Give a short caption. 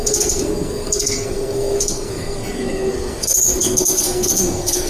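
Tropical forest ambience.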